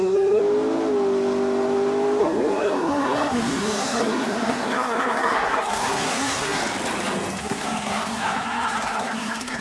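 Racing vehicle's engine held at high revs. It drops away about three seconds in, then is revved briefly once more.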